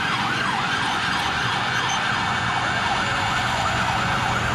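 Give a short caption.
Several police sirens sounding at once.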